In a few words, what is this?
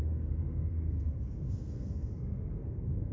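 car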